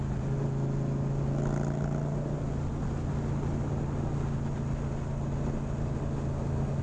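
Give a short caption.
Indian V-twin motorcycle engine running steadily at cruising speed on a long downhill grade, heard from the bike itself with road and wind noise over it.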